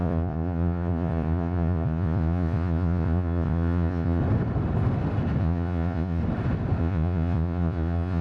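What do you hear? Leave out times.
ADH11 diesel railcar running at speed, with a steady, even noise of engine and wheels on rails.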